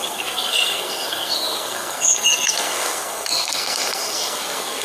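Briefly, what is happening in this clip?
Several wild birds singing and calling, short chirps and trills overlapping throughout, over a steady background hiss.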